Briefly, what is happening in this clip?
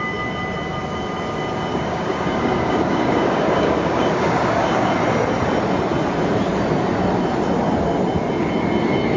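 CAF Urbos 100 light-rail tram pulling into a stop and running close past.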